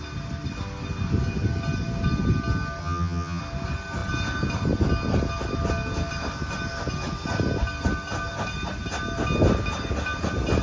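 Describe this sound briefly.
Three-foot narrow-gauge steam locomotive approaching and drawing close with its train: a pulsing low rumble of exhaust and wheels that grows louder.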